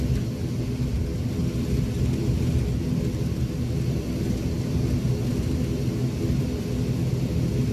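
ATR 72-600's Pratt & Whitney PW127 turboprop engine and propeller running at low taxi power, heard inside the cabin as a steady low drone with several humming tones.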